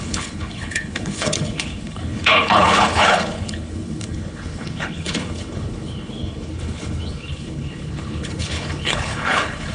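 Fire poker knocking and scraping against burning logs and the steel firebox of an offset smoker as the fire is stirred, with the loudest knocks in a cluster about two seconds in.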